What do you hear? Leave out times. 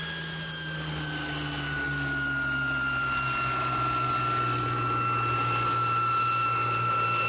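De Havilland Vampire T.11's Goblin turbojet running at taxi power.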